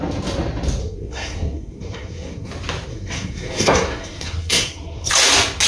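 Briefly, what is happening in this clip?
Handling of rubber party balloons being fixed to a wooden cabinet: scattered short rustles and knocks.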